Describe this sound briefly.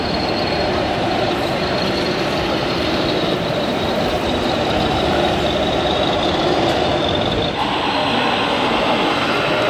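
Steady truck engine sound from scale RC model trucks, mixed with the din of a crowded exhibition hall and people talking.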